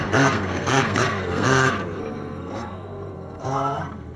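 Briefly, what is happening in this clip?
Redcat Rampage MT V3's small two-stroke gas engine revving up and falling back over and over as the truck is driven hard over dirt.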